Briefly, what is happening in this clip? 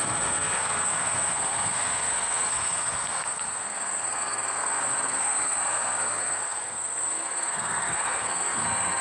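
Steady, high-pitched insect chorus, a continuous shrill trill.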